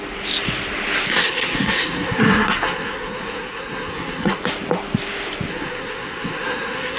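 Light handling noises of a small metal hand tool: scattered clicks and taps, with three sharp clicks close together about halfway through, as a feeler gauge is handled and worked in at the valve rockers of a small four-stroke outboard. A faint steady hum runs underneath.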